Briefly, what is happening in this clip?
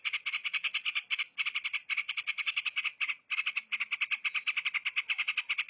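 Caged yellow-vented bulbul (trucukan) singing over a continuous, rapidly pulsing high trill that never pauses, broken only by a few brief gaps.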